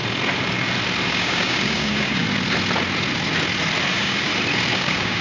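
Heavy engine running steadily, a low, unbroken drone over a constant rush of outdoor noise.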